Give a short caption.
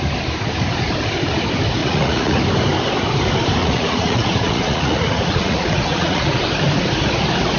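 Steady, loud rushing roar of a waterfall.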